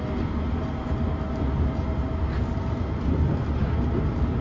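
Passenger train running, heard from inside the carriage: a steady low rumble with rail and wheel noise and a few faint clicks.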